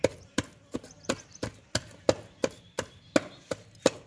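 Wooden pestle pounding minced fish paste in a metal pot: a steady beat of about three thuds a second.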